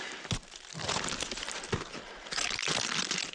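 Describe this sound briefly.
Ice axe picks striking frozen snow, turf and rock: several sharp strikes, with crunching and scraping of snow between them.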